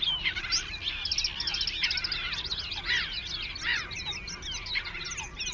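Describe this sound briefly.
Many small birds chirping and twittering at once, with short calls overlapping, over a faint low rumble of outdoor noise.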